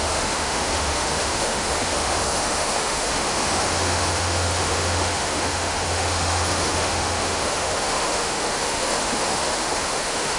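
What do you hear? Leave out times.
Shallow forest stream running over a rocky bed: a steady, even rush of water.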